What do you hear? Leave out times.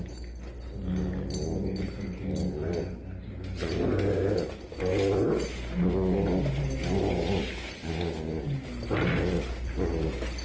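Pit bull puppies growling again and again in play as they tug on a rope toy.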